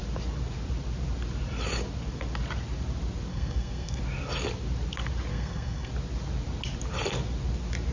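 Someone eating oatmeal with a spoon from a plastic tub: a few short scrapes and clicks of the spoon against the tub, and chewing, over a steady low rumble.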